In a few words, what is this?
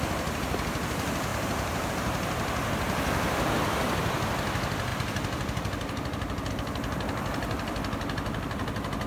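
ocean waves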